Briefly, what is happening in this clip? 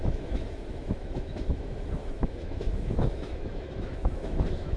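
ED2T electric commuter train running, heard through an open window: a heavy rumble of the cars with wheels clattering over rail joints now and then, and wind buffeting the microphone.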